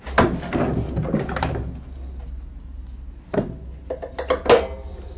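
A stainless-steel drum shop vacuum set down on a wooden cart with a loud clunk and a second of clattering, then an elastic bungee cord stretched around the metal drum, with a few clicks and a sharp snap about four and a half seconds in.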